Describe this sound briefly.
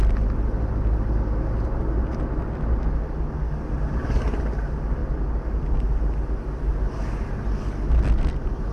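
Steady road and engine rumble of a car driving on a wet highway, heard from inside the car through a dashcam.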